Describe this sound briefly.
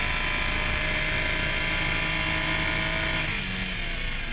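Porsche Cayman race car engine at racing speed, its pitch climbing through the gears with short drops at each shift.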